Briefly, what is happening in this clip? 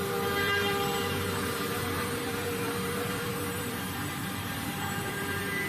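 Spindle of a four-axis CNC router running at high speed with a steady whine while its bit carves wood, the cutting noise swelling briefly a few times.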